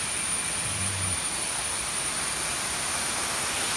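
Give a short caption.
Steady outdoor ambience.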